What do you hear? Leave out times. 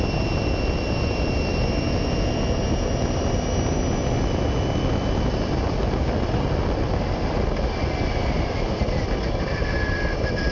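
Onboard sound of a 1976 Beagle Mk4 Clubmans racing car at speed: the engine note rises and falls through the gears under a loud, steady rush of wind noise on the microphone.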